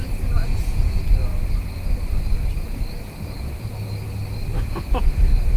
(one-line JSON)
{"title": "The Pass", "date": "2019-10-28 05:57:00", "description": "A popular hang out spot for locals within the area.", "latitude": "34.47", "longitude": "-119.80", "altitude": "163", "timezone": "America/Los_Angeles"}